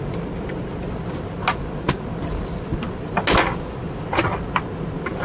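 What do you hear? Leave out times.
Wooden jigsaw puzzle pieces clicking and tapping against the table and each other as they are picked up and fitted in: about a dozen irregular, sharp clicks.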